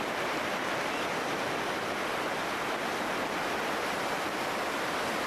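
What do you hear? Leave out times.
Ocean surf breaking and washing up the beach, heard as a steady, even rush of water.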